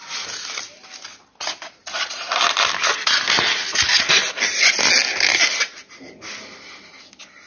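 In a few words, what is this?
handling noise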